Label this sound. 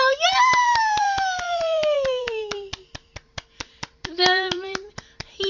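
clapping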